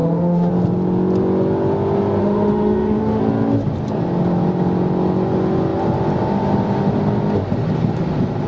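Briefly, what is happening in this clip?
Volkswagen MK7 Golf R's turbocharged 2.0-litre four-cylinder engine heard from inside the cabin, revving hard under acceleration.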